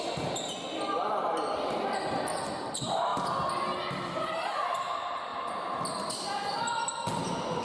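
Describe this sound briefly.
Volleyballs being struck and bouncing on a hardwood gym floor, with players' voices and calls echoing through a large sports hall.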